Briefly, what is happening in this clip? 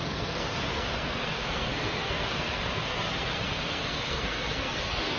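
Small waterfall pouring over rock ledges into a pool: a steady, loud rush of water.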